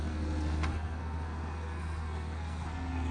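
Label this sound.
tractor engine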